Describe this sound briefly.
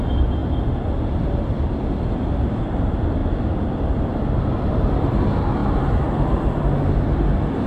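Steady rush of wind and road noise from a bicycle ride on wet roads.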